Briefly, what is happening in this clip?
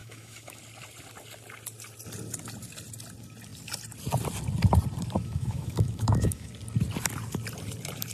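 Shallow floodwater splashing and trickling, with scattered small splashes and knocks.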